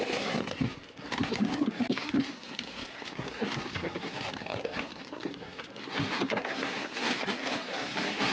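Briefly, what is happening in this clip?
Bag of ice being tipped into a cooler over fresh-caught fish.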